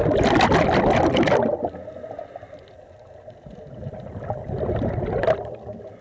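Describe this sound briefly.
Scuba regulator exhaust bubbles heard underwater, the diver's exhaled breath bubbling past in loud bursts.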